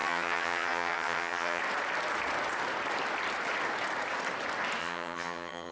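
Audience applauding, starting abruptly and holding steady, then dying away about five seconds in.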